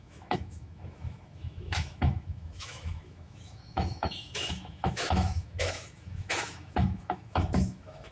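Wooden rolling pin rolling out dough on a wooden rolling board: an irregular series of knocks, taps and short rolling scrapes as the pin meets and runs across the board.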